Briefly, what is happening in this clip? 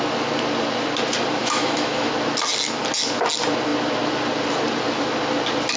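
Scattered metallic clicks and clinks of a ratchet wrench and loose hardware while intake manifold bolts are snugged down lightly in a crisscross pattern, with a low steady hum beneath.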